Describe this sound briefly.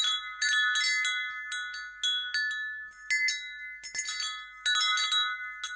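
Wind chime ringing: irregular clusters of strikes on a handful of fixed high tones, each note ringing on and fading before the next cluster.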